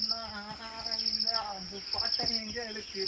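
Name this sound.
insect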